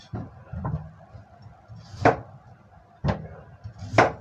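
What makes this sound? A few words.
knife chopping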